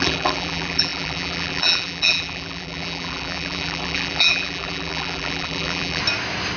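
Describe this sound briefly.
Metal spoon clinking and scraping against a ceramic bowl and a foam takeout box while food is scooped out and eaten.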